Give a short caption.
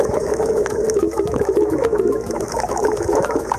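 Muffled underwater water noise recorded with the camera submerged, full of bubbling and fine crackling clicks.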